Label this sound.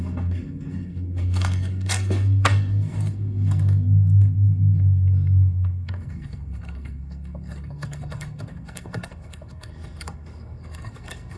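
spark plug wrench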